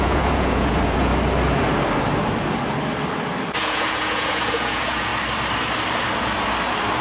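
A heavy machine's engine idling with a steady low hum that dies away about two seconds in, then steady outdoor background noise.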